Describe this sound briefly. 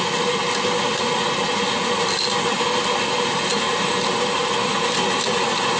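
The petrol burner of an NVA KK 15/72 field kitchen running steadily with a constant hum and hiss.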